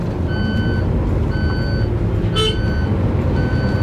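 Vehicle warning beeper sounding short steady beeps about once a second, like a reversing alarm, over the low rumble of an airport apron bus.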